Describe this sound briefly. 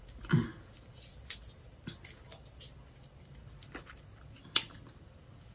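Scattered small, sharp clicks and taps from handling candy and a paper candy straw at close range.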